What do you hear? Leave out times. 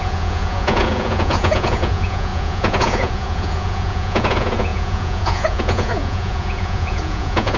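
A vehicle engine running at a steady low pitch.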